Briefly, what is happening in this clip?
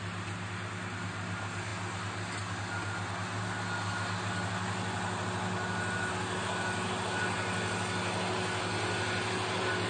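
Diesel engines of a crawler bulldozer and a hydraulic excavator running steadily as they push and dig soil.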